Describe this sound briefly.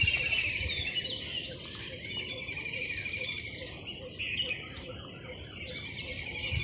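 Steady high-pitched chirring of insects.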